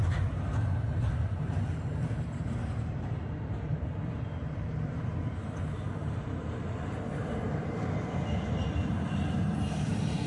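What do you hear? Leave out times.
Double-stack intermodal container train rolling by: a steady heavy rumble of wheels on rail.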